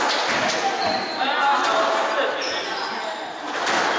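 Squash ball struck by rackets and smacking off the court walls, several sharp knocks in quick succession in the first second of a rally.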